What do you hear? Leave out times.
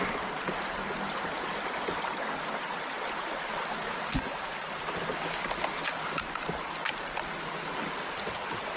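A stream running steadily. Several sharp clicks cut through it.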